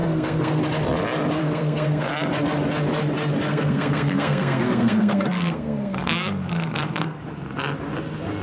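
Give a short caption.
Lowered kaido racer cars with straight-pipe exhausts driving past, their engines held at high revs with a loud, raw exhaust note.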